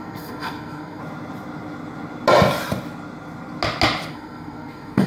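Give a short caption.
Kitchen utensils and dishes being handled: a quiet start.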